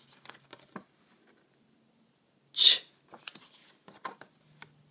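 A voice saying the phonics sound 'ch' once, short and breathy, about three seconds in. Around it, soft rustles and ticks of paper flashcards being handled.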